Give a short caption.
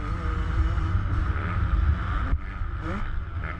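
2009 Yamaha YZ125's two-stroke single-cylinder engine revving up and falling back again and again as it is ridden hard around a motocross track, heard from a camera on the bike or rider.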